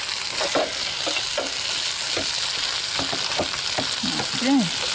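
Lamb chop sizzling in a hot frying pan, with scattered clicks and scrapes of utensils against the pans and a brief wavering tone about four and a half seconds in.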